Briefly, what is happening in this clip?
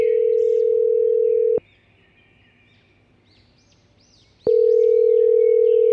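Telephone ringing tone heard through a mobile phone as a call rings out.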